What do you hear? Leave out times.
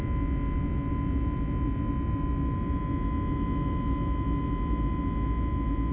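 Airbus A321neo jet engines and airflow heard from inside the passenger cabin: a steady deep rumble with a thin, even whine above it.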